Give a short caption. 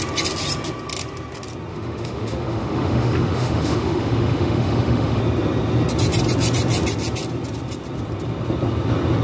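Close rubbing and rustling of hands working among the wiring and component leads of a tube amp chassis, coming in several bursts.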